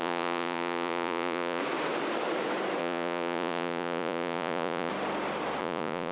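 Passenger coaches of a Rajdhani Express train rolling past along a platform as the train pulls in. The wheels on the rails make a steady, even rumble and rush.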